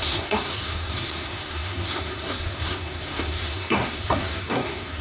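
Wooden spatula stirring a spinach and grated-coconut stir-fry in a nonstick pan, with several sharp taps and scrapes against the pan over a steady light sizzle.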